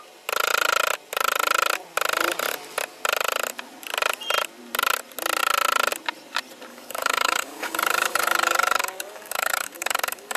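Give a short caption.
Wooden mallet tapping a carving chisel into hardwood in quick, light strokes.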